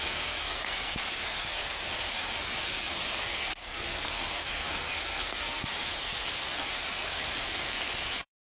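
Heavy rain falling steadily, an even hiss with a few light drip taps, cutting off suddenly near the end.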